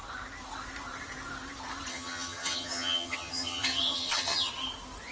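Tilapia being cut by hand with a knife on a wooden board, with two sharp knocks in quick succession about four seconds in. Birds chirp and a steady low hum runs behind.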